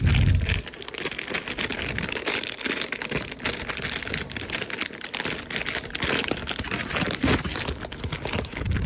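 Paper package wrapping being crinkled and torn open by hand close to the microphone, a dense run of crackling and rustling. A loud low thump comes just after the start, and a sharper crack comes about three-quarters of the way through.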